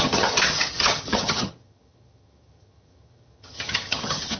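Two bursts of dry rustling as flour is added to a sticky cottage-cheese dough, the first about two seconds long and the second shorter, near the end.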